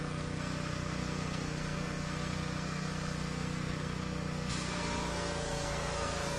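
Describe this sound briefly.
Pressure washer's engine running steadily.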